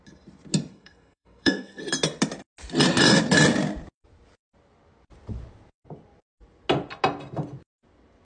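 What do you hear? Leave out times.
Glass clinking and knocking as a glass apothecary jar and its lid are handled and small faux pumpkins are dropped into the jar, with two longer bursts of rustling.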